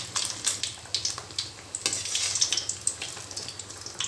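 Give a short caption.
Breadcrumb- and egg-coated mutton kabab balls deep-frying in hot oil in a steel kadai: a steady crackling sizzle with many sharp pops.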